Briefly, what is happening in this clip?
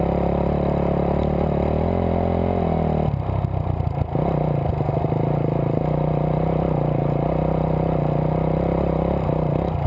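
Dirt bike engine running loud and close.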